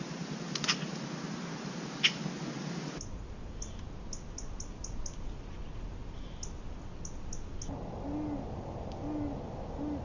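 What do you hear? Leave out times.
Light clicks and taps from a compound bow and gear being handled. After an abrupt change, a run of short high chirps from a small bird.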